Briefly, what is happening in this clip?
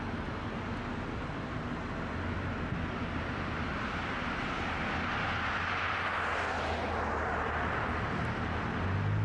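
Road traffic on a street.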